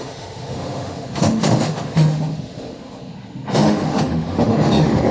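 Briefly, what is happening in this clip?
Excavator's diesel engine working under load while its steel bucket scrapes and knocks against stones and soil as it digs a trench, with repeated sharp clanks over the engine hum.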